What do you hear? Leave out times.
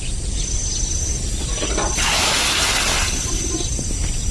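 Steady high-pitched chorus of insects.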